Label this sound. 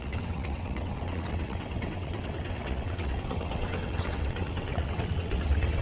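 traffic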